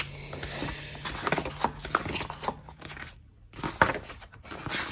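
Paper pages of a colouring book being turned and handled: a run of irregular rustles and soft flicks, with a short lull a little past halfway and a sharper flick about four seconds in.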